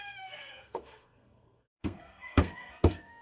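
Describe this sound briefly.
Kitchen knife cutting on a wooden chopping board: light knocks while the meat is being sliced.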